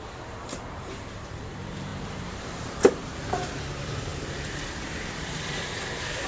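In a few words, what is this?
knife chopping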